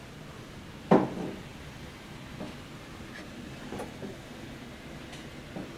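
A sharp knock about half a second in, the loudest sound, followed by a few fainter knocks, over a steady hiss of room tone.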